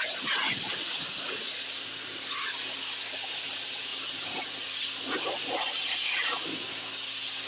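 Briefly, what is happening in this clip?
Pressure washer jet hissing steadily as it blasts across concrete pavers, with irregular splattering as the spray strikes the surface and a steady low hum beneath.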